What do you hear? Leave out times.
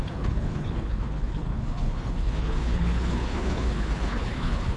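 Street traffic: a steady low rumble.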